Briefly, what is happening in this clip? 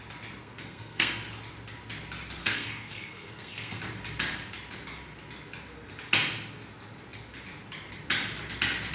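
Rapid touch-typing on a computer keyboard: a continuous patter of key clicks.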